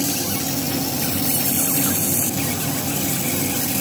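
JPT 20M8 MOPA fiber laser marker running a cleaning pass over a brass lighter: a steady, even buzzing hum from the machine as the beam scans.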